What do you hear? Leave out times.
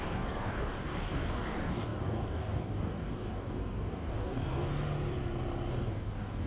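Motorcycle engine running under a loud rush of wind on the microphone at highway speed.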